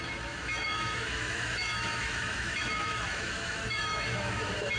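Steam locomotive bell ringing steadily, about one strike a second, over the low rumble of the train.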